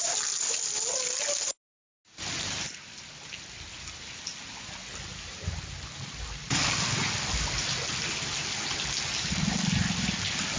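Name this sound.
rain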